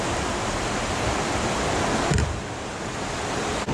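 Steady rush of river water and wind around a boat, with one short low thump about two and a half seconds in and a sharp click near the end.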